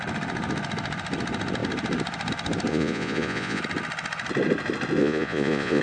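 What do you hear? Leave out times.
Single-cylinder diesel engine of a Kubota RT120 walk-behind tractor chugging steadily under load as it pulls a disc plough through soil.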